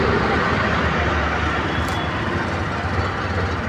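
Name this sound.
traffic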